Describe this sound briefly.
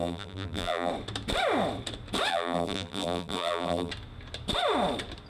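Hand ratchet run back and forth on the valve-body bolts of a 5R55E transmission, backing them out.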